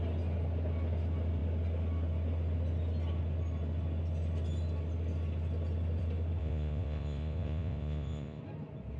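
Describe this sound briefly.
Komatsu crawler bulldozer working: a steady diesel engine hum with the metallic clatter and clicking of its steel tracks. The low hum drops out briefly a few times.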